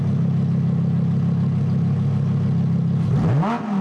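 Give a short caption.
Lamborghini Huracan Performante's 5.2-litre V10 starting up.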